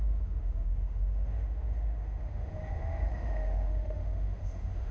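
Hino truck's diesel engine running, a steady low rumble heard from inside the cab as the truck creeps forward, with a faint higher tone coming in about halfway through.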